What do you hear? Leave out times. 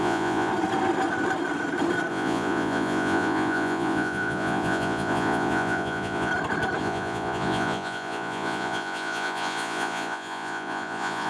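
Steam road roller running along a tarmac road: a steady mechanical clatter and rumble from its iron rolls and motion.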